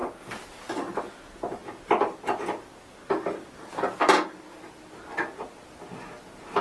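Irregular knocks, clicks and short scrapes of a motorcycle pannier box and its mounting hardware being handled and shifted on the rack while its Delrin mounts are adjusted, the loudest knock about four seconds in.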